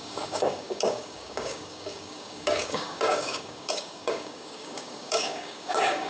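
Long metal spatula scraping and clinking against a steel wok, about ten irregular strokes, while stirring onions frying in oil, with a faint sizzle between strokes.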